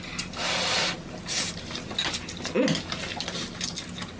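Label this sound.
censor bleep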